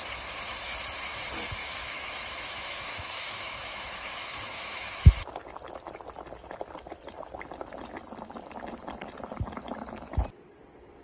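Marinated pork ribs sizzling in a pan as a steady hiss. After a sharp thump about five seconds in, the braise of pork ribs and carrots bubbles in its broth with many small pops, then cuts off near the end.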